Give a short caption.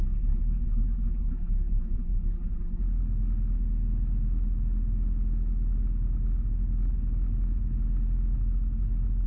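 Motorcycle cruising at a steady speed: an even engine note with a deep, steady rumble, no change in revs.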